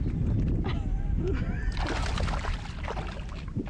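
A hooked black bass thrashing and splashing at the water's surface beside the boat, with a quick run of splashes about one and a half seconds in. Wind rumbles on the microphone throughout, and faint voices are heard.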